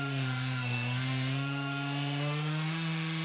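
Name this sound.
chainsaw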